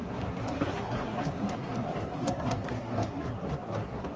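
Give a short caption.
Stone jaw crusher plant running: a steady, dense mechanical clatter and rattle, with a heavy diesel engine running under it.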